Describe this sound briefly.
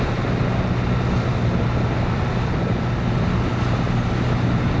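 Motor scooter engine running at a steady cruise, with wind rushing over the microphone.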